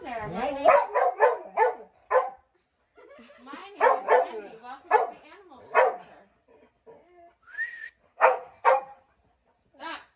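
A large black dog barking in three runs of quick, short barks, with pauses of a second or two between the runs.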